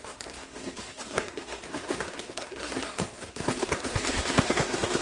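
Plastic zip-top bag crinkling and rustling as chicken strips are shaken and moved around in batter mix inside it, a dense run of small crackles that gets busier and louder in the second half.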